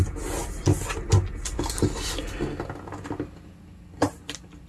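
Origami colour paper being folded and creased by hand: soft rustling with a few light ticks in the first couple of seconds, then much quieter, with one more tick about four seconds in.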